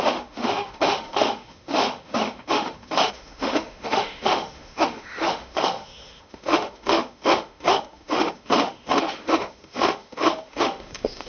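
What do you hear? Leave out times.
Stone pestle crushing and grinding shallots on a flat stone grinding slab.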